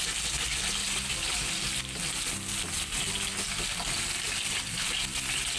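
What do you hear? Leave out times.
Whole koi fish sizzling as they shallow-fry in hot mustard oil, a steady hiss with frequent crackles and pops. A wooden spatula turns and shifts the fish in the pan now and then.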